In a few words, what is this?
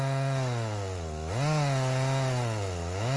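chainsaw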